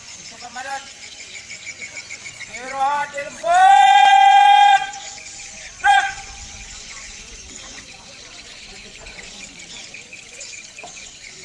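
A man's voice shouting a drill command to put the ranks at ease: a few short rising syllables, then one long drawn-out held syllable lasting about a second, then a short sharp final word about a second later, in the manner of "istirahat di tempat, grak!". Faint insect chirring runs underneath.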